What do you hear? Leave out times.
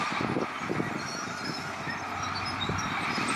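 Heavy earthmoving machinery at work.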